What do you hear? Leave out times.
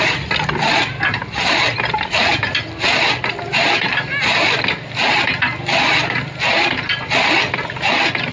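Hand-cranked toka fodder chopper with a large iron flywheel, turned steadily while its blades slice green fodder.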